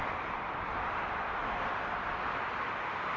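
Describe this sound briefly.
Airbus A330-300 airliner landing, its General Electric CF6 jet engines giving a steady rushing roar as it flares over the runway.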